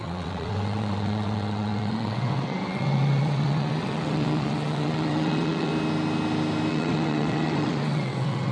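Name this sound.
truck engine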